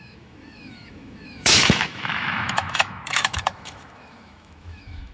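A single suppressed .243 rifle shot about two seconds in, with a short echoing tail, followed about a second later by a quick run of sharp clicks. Small birds chirp faintly throughout.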